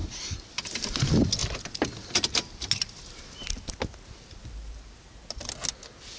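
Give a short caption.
Keys jangling and rattling.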